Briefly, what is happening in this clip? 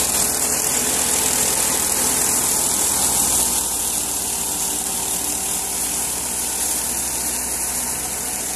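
Tractor-driven wheat thresher running steadily: the tractor engine hums at a constant pitch under load while the threshing drum and belt drive make a continuous rushing hiss.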